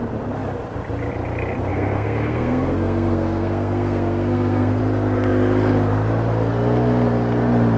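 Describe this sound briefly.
ATV engine running at low speed while crawling over a rocky trail, its pitch rising and falling a little with the throttle.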